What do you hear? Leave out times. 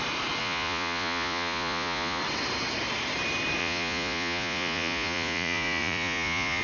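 Westinghouse J34 turbojet running revved all the way up.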